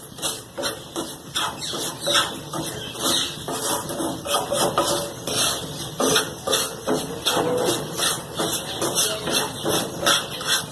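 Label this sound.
spatula stirring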